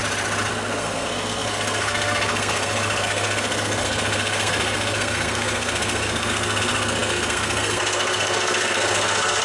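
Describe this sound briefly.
Scroll saw running steadily, its blade cutting into a 1.5-inch square wooden post.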